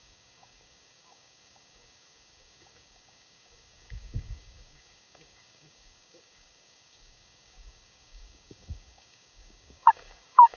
Mating season in this pond full of frogs. Hydrophones were about 30cm deep into the water, near the shore. In the last two minutes you can notice birds in the background. Croaking and squeaking. Some gain and cleanup was made in iZotope RX.
Stereo recording made with JrF d-series hydrophones into a Tascam DR-100mkiii thru Hosa MIT-129 Hi-Z adapters.